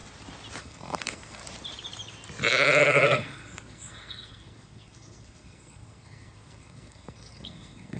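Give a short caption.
Zwartbles sheep bleating, about four wavering calls.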